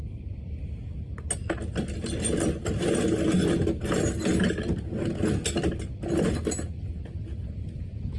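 Loose metal clinking and clattering in a quick, irregular run for about five seconds, then stopping: hand tools or small metal parts being handled and rummaged through.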